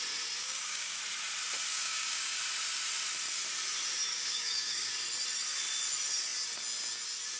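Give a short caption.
Handheld angle grinder with a cut-off disc cutting through a painted steel pipe.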